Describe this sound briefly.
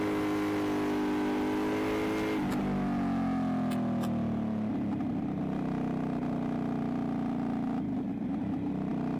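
Motorcycle engine heard from onboard, its revs rising and falling again and again through the bends, with several quick drops in pitch as the throttle closes and gears change.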